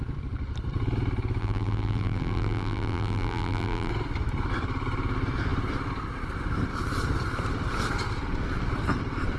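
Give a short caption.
Royal Enfield Himalayan's 411 cc single-cylinder engine running under load while the motorcycle rides a rough, rutted dirt track, heard from the rider's seat.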